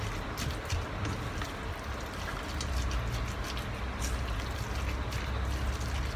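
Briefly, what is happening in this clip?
Silicone spatula mixing wet, soy-sauce-seasoned ground meat in a stainless steel bowl: soft squelching with many small clicks and scrapes against the bowl, over a steady low rumble.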